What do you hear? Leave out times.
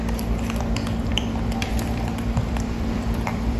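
Scattered light clicks and taps, as of small things being handled, over a steady low hum.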